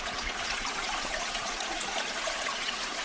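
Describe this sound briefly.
Small aquarium's filter outflow trickling steadily into the tank water, a constant gentle splashing hiss without pause.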